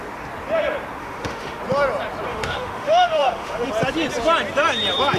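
Players' voices shouting short calls to each other during play, starting about half a second in, over a steady outdoor background hum.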